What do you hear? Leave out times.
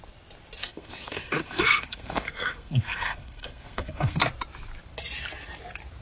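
Eating at a meal: chewing, with scattered clinks and scrapes of cutlery against a plate.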